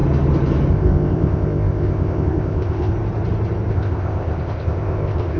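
Inside a 2016 NovaBus LFS CNG transit bus under way, its Cummins ISL-G 8.9 L six-cylinder natural-gas engine running steadily. The engine note drops about half a second in, then slowly rises.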